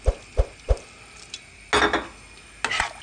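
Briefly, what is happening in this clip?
A metal ladle in a stainless steel pot of watery leek stew.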